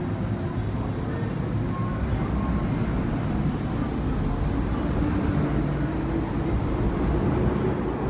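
Hong Kong MTR M-Train electric multiple unit pulling out of the platform and picking up speed: a steady rumble of wheels and running gear that grows a little louder, with a motor whine rising slowly in pitch in the second half. A couple of short faint beeps sound about two seconds in.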